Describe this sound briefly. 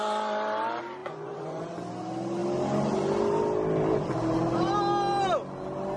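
Chevrolet Camaro SS V8 at full throttle, heard from inside the cabin, accelerating hard in a street race.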